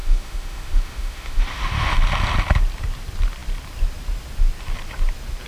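Small wooden outrigger fishing boat: low, regular thumping about one to two times a second, with a brief hiss about one and a half seconds in.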